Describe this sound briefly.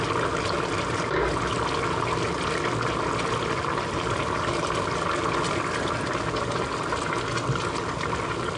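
Curry sauce simmering in a frying pan, a steady bubbling hiss.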